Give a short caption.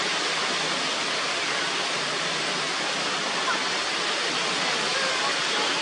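Steady, even outdoor hiss of forest ambience, with a few faint, short falling chirps.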